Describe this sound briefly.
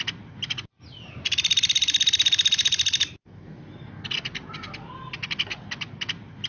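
Caladi, a small Indonesian woodpecker, calling.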